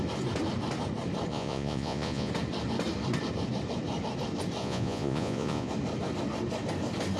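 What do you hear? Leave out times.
A passenger carriage in motion, heard close to its open window: a steady rumble of steel wheels on the rails with a run of repeated clicks over the rail joints.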